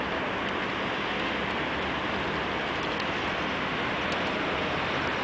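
Steady rushing hiss of distant town road traffic, heard from high above.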